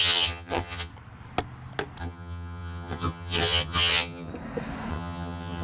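Cordless power driver spinning out the air cleaner cover bolts in two short bursts about three seconds apart, with a few light knocks between.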